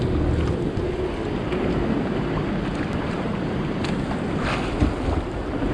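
Small wooden fishing boat under way: the steady hum of its engine, with wind buffeting the microphone and water washing against the hull.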